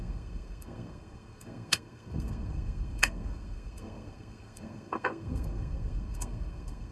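Flush cutters snipping through an LED strip: two sharp snips about a second and a half apart, then a few light clicks as the cut segments are handled, over low rustling handling noise.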